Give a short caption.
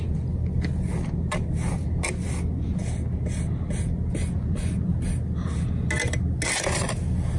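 Flat steel hand trowel scraping and clicking across freshly poured rubber granules in short, irregular strokes as the surface is smoothed. A steady low hum runs underneath.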